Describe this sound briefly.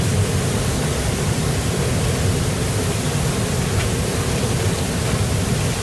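Kapilatheertham waterfall in full spate, swollen and muddy after cyclone rains, a loud steady rush of falling and churning floodwater.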